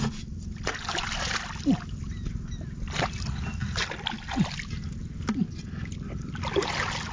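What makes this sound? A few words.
water splashing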